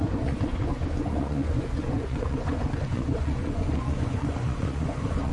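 Boat engine idling with a steady low rumble while the boat holds position alongside.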